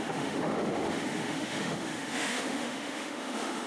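Snowboard sliding and scraping over packed snow, a steady rushing hiss mixed with wind on the microphone, with a sharper, hissier scrape about two seconds in.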